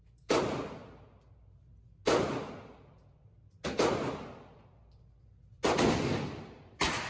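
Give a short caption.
Handgun shots fired on an indoor range.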